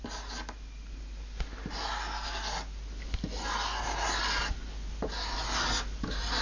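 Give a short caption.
Permanent marker being drawn across a painted tray surface in short, repeated scratchy strokes with brief pauses between them.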